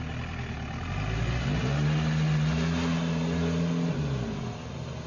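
Off-road 4x4 jeep's engine revving hard as it drives through deep mud. The revs climb about a second in, hold high for a couple of seconds, then drop away near the end.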